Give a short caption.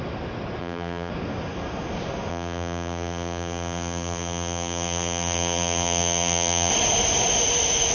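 E7-series Shinkansen train pulling into the platform and slowing.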